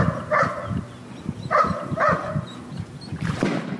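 Labrador retriever at heel giving short, high whining yips in pairs while watching a mark. One sharp crack sounds about three and a half seconds in.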